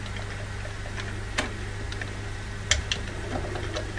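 Sharp clicks and small ticks of hard metal and plastic parts being handled while the Corsair H100i cooler's mounting hardware is fitted by hand at the CPU socket. A single loud click comes about one and a half seconds in and a quick double click near three seconds, over a steady low hum.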